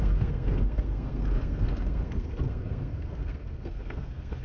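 Mercedes car driving along a dirt forest track, heard from inside the cabin: a low rumble of engine and tyres with a scatter of small ticks and rattles, easing slightly toward the end.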